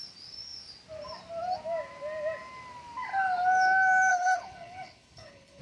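Wolves howling together: long, steady howls whose voices overlap, the loudest held for about two seconds past the middle, then a short lower howl near the end.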